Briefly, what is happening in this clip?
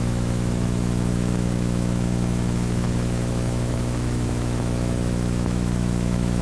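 Steady mains hum with a stack of overtones over a constant hiss, the background noise of an old videotape transfer.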